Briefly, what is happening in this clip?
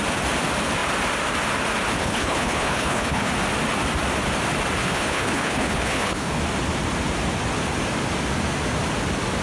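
Steady rush of water down a 200-foot slide waterfall, sheeting over a sloping rock face in high spring flow.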